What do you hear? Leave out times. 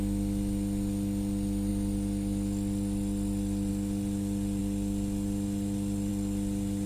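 Steady electrical mains hum from lit fluorescent tubes: a low, unchanging buzz with several overtones stacked above it.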